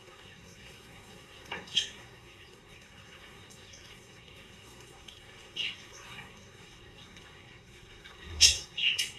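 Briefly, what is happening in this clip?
Budgerigars bathing in a dish of wet greens.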